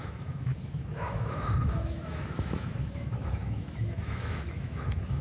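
Fingers scraping and digging in damp soil around a wild mushroom's stem to work it loose, with irregular scuffs and a few small clicks. Insects chirr steadily in the background.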